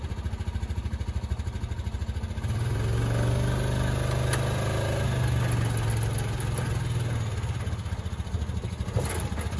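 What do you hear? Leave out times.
Honda ATV engine running and revving as the four-wheeler is backed down a trailer ramp and driven off.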